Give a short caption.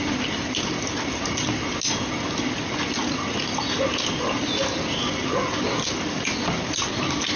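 Eating by hand: fingers squishing rice and fish curry on a brass plate, with chewing and wet mouth smacks heard as a string of soft, irregular clicks.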